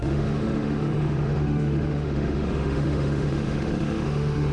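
Small 2 hp water-jet outboard motor (EXECT Poseidon ZXV4000) running under way, a steady buzzing note whose strength wavers slightly. The jet's intake is sucking in fine air bubbles, so the load drops and the engine speed won't hold steady.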